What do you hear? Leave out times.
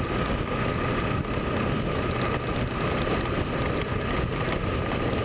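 Motorcycle riding at road speed: steady engine drone under heavy wind rush on the camera's microphone, with a thin high whine held steady over it.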